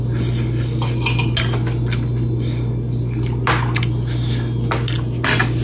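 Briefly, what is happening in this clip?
Metal spoon scraping and clinking against a nonstick pan while scooping fried rice: scattered sharp clinks.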